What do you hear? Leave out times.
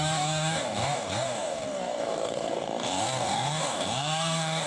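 New West 588 two-stroke chainsaw cutting into the base of a teak trunk.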